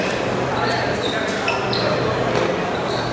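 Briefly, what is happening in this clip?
Shuttlecock (featherball) play on an indoor court.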